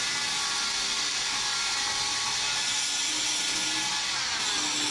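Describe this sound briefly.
Wood lathe running with a long dowel spinning, its motor giving a steady whine under a loud hissing scrape of a tool working the spinning wood.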